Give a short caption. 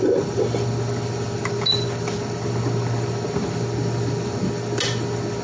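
Metal tongs clicking and knocking against a nonstick frying pan while turning slices of vegan bacon, with scattered kitchen clatter over a steady low hum.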